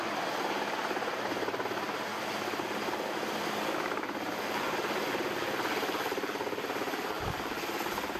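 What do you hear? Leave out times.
Marine One helicopter running, its engines and rotor making a loud, steady roar.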